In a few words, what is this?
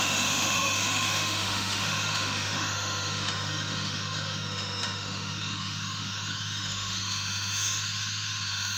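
tractor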